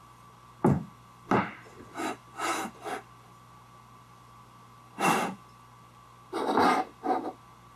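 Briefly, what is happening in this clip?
A piston and steel cylinder barrel handled on a workbench.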